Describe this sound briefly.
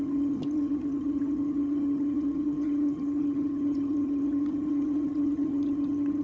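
A steady, unchanging hum.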